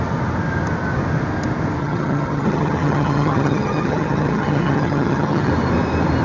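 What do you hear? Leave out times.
Steady road noise of a car driving along, tyres and wind rumbling evenly, heard from inside the car.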